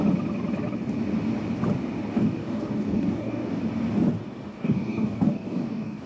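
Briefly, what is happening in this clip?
Steady road and engine rumble of a car driving at highway speed, heard from inside the car.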